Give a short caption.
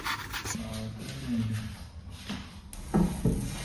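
Kitchen knife sawing through the toasted crust of a grilled cheese sandwich on a cutting board, with repeated crisp scraping rasps.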